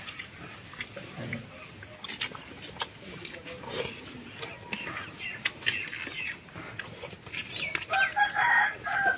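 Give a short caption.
Domestic chickens calling in the yard.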